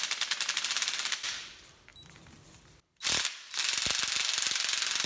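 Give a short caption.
Cordless impact driver hammering as it runs down the bolt of a homemade valve spring compressor on a GM LQ4 cylinder head, compressing the valve spring so the keepers can come free.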